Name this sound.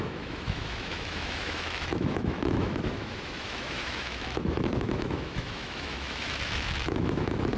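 fireworks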